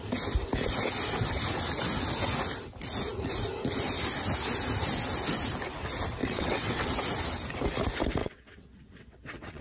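Hand rubbing crumbly flour-and-milk helva dough through a perforated metal colander, a steady gritty rustling scrape. A few sharp knocks come about two-thirds of the way in, then it drops to faint scattered rustling.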